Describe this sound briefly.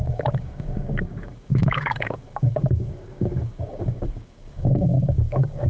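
Muffled water sloshing and knocking heard through a submerged camera's waterproof housing, coming in irregular bursts.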